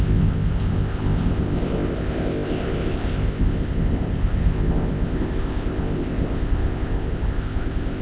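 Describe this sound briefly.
City street traffic: cars and motorcycles running past on a rain-wet road, a steady wash of engine and tyre noise.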